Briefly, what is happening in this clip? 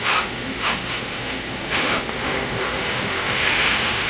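Steady hiss with about six short, scratchy scuffs spread through it, the sound of puppies' paws and claws scrabbling on a hard laminate floor.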